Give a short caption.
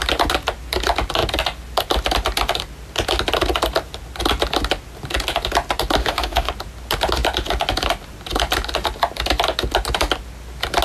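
Typing on a ROYCHE Disney Mickey Mouse retro membrane keyboard with round typewriter-style keycaps.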